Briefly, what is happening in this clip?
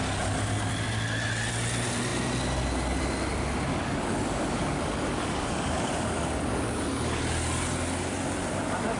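Race support cars driving past close by one after another, a steady mix of engine hum and tyre noise on the road.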